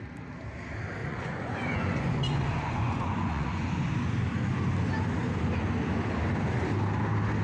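Road traffic on a city street: cars passing, with engine and tyre noise that swells after about a second and holds steady, growing slightly louder near the end as a car goes by.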